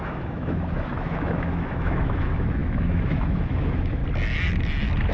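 Jet ski engine running steadily with wind buffeting the microphone. A brief hiss rises over it about four seconds in.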